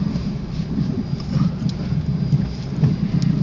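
Steady low rumble of a car driving slowly on a wet, rough rural road, heard from inside the cabin, with a couple of faint ticks.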